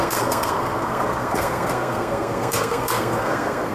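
Broan-Nutone bathroom exhaust fan running quietly on its newly fitted motor, a steady low hum. A few sharp clicks come over it as the plastic grille and its wire mounting springs are handled.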